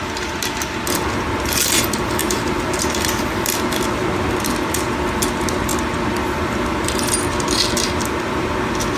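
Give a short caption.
Loose 3/8-pitch saw chain clinking and rattling now and then as it is handled.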